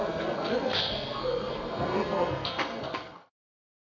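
Loaded barbell set down into the bench rack's metal hooks, a single sharp clang about a second in, followed by a few lighter metal clinks; the sound cuts off suddenly shortly before the end.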